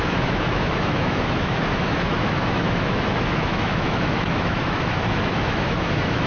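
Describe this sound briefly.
Steady rushing of a waterfall, an even noise of falling water that does not change.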